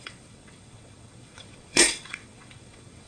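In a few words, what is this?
click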